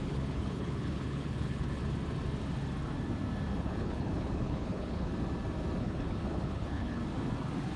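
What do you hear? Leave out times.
Cabin noise of a small propeller plane in flight: the engine and propeller drone steadily, heard from inside through the cabin walls.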